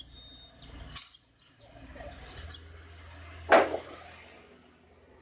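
A wooden plank knocked down onto a stack of planks, one sharp wooden clack about three and a half seconds in.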